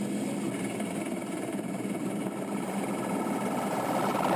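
Steady drone of a police helicopter's engine and rotors, heard from on board, swelling a little near the end.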